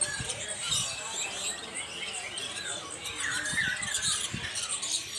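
A crowd of caged songbirds calling at once: many overlapping short chirps, squeaks and squawks, rising and falling, with no single bird standing out.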